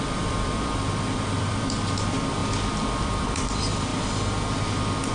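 A few scattered soft clicks of computer keyboard keys and mouse buttons over a steady low hum.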